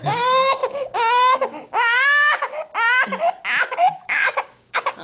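A four-and-a-half-month-old baby crying, a string of about six wailing cries, each rising in pitch as it starts, with short catches of breath between.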